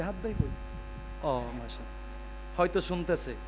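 Steady low electrical hum from the microphone and amplifier system. Short fragments of a man's voice come through the microphones near the start, about a second in, and about two and a half seconds in, with a low thump just under half a second in.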